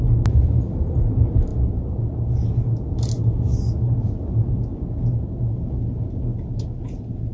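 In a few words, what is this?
car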